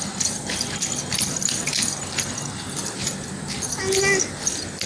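Light, quick jingling clicks, several a second and unevenly spaced, from a toddler walking on asphalt. About four seconds in there is a short vocal sound from the child.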